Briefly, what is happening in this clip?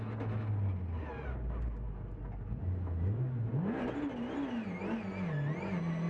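BMW E36 Compact F2000 rally car's engine, heard from inside the cabin, revving hard with the revs climbing and dropping back again and again.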